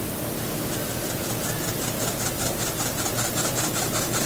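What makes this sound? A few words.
sieve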